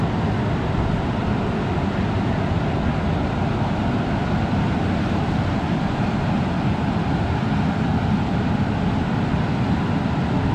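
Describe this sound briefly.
Aquarama Stargate S10 rollover car wash gantry running: a loud, steady rushing noise.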